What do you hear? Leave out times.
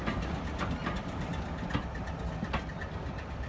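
Class 45 'Peak' diesel locomotive 45060 pulling away, its Sulzer twin-bank engine running under power.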